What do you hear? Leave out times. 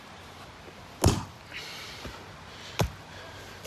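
Hatchet blows chopping into an old weathered wooden board lying on the ground.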